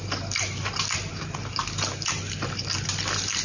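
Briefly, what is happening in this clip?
Crisp fried-chicken coating made from plain wheat flour and baking soda, crunching in a dozen or so short, irregular crackles as it is eaten and pulled apart.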